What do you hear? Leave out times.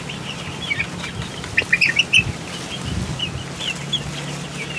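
Flock of young chickens, four to six weeks old, peeping with many short high chirps.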